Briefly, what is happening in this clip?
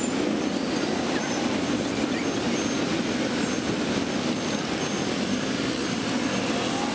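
Dense motorbike and scooter traffic streaming past: a steady, loud wash of many small engines running together.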